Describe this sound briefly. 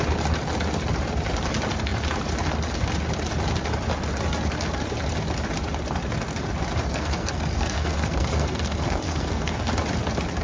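Fishing boat's engine running steadily with a low hum under a constant rush of water and spray.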